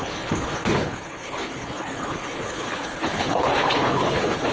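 Bowling ball dropping onto the wooden lane with a sharp thud about a second in, then rolling down the lane with a steady rumble. Near the end comes a clatter as it reaches the pins.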